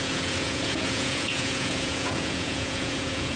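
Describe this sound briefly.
Hakka noodles with vegetables stir-frying in a hot iron kadai: a steady sizzle as the noodles are tossed and mixed with a utensil.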